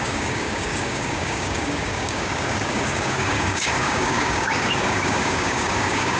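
Heavy rain falling steadily on a flat concrete rooftop and the surrounding city roofs, an even hiss of drops. A single sharp tap comes about three and a half seconds in, and a brief rising squeak about a second later.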